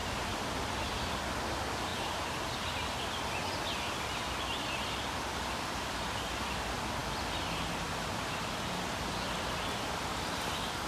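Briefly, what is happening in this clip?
Outdoor ambience: a steady hiss of background noise with faint, scattered high bird chirps.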